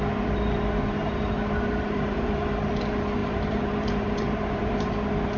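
Microwave oven running with a steady electric hum while it heats a bowl of food, with a few faint light ticks in the second half.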